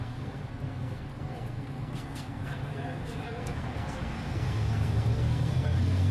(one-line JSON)
{"title": "Tehran Province, Tehran, District, Shariati St, No., Iran - Streetnoise", "date": "2019-10-05 16:37:00", "latitude": "35.71", "longitude": "51.43", "altitude": "1219", "timezone": "Asia/Tehran"}